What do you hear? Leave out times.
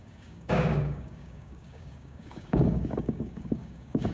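Handling noise of sneakers in a cardboard shoebox.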